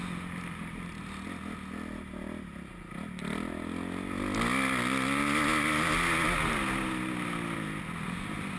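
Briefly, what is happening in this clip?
Motocross bike engine under hard riding, revving up in rising sweeps and easing off.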